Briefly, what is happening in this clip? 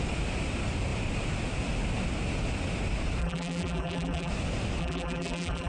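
Water discharging from a dam outlet into a concrete spillway channel: a loud, steady rush of churning white water.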